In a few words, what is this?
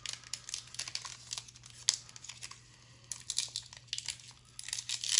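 foil wrapper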